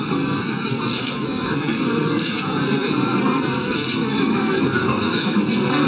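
Steady background murmur of voices and room noise at a press photo call, broken by several short bursts of rapid clicking typical of press camera shutters.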